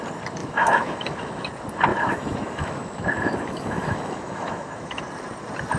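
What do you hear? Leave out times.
Cyclocross bike riding fast over rough grass: wind on the microphone and a steady rumble and rattle from the bike.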